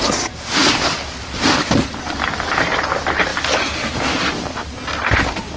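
Footsteps of sneakers on carpet: a few soft thuds and shuffling rustles as the feet are moved and set down, the loudest thud about five seconds in.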